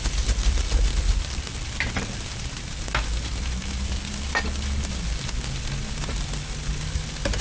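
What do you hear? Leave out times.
Chicken strips and minced garlic sizzling in hot oil in a carbon-steel wok, stir-fried with a spatula that clicks and scrapes against the wok now and then.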